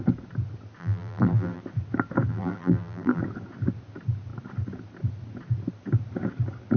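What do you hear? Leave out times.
Choppy river water slapping and gurgling against a floating boat's hull close to the microphone, a continuous irregular patter of small knocks and splashes over a low rumble.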